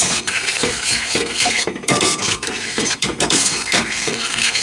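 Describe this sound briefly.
A utensil stirring and scraping around a stainless steel saucepan of strawberry filling that is thickening with cornstarch, in quick repeated strokes.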